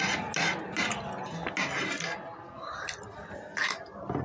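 Metal spoon clinking and scraping against a ceramic plate as noodles are scooped up, with chewing between strokes. Several sharp clinks come in the first two seconds and another near the end.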